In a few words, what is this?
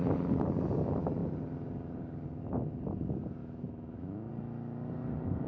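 car engine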